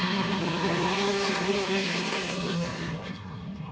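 A pack of pure stock race cars running together on a short oval track, several engines sounding at once and overlapping. The sound swells as the pack goes by and fades about three seconds in as the cars pull away.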